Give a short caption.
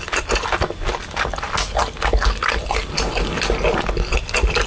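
Close-miked wet chewing of a big mouthful of sauce-coated raw seafood, a chewy sound.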